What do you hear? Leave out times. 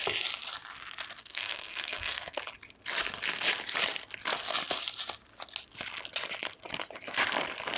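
Foil trading-card pack wrappers crinkling and tearing open, with loose cards being handled, in irregular bursts with short pauses.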